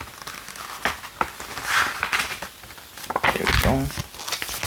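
Crinkling and rustling of snack packaging and paper being handled, with scattered clicks and taps, and a short burst of voice about three and a half seconds in.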